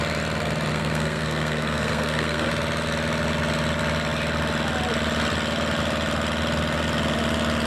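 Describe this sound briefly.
Ford 961 Powermaster tractor's four-cylinder engine running steadily under heavy load while pulling a weight-transfer sled, its pitch holding even.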